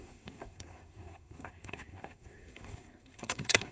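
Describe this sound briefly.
Screwdriver working a screw out of a metal dashboard bracket, with a scatter of small clicks and ticks.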